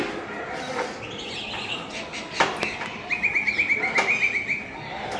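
A small bird chirping: a quick run of about ten short, even notes in the second half, with a fainter chirping run earlier. A couple of sharp clicks stand out, the loudest about halfway through.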